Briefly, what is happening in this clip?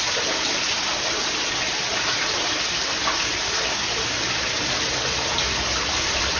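Steady rush of falling water, an even hiss that doesn't let up, with a few small sharp clicks over it.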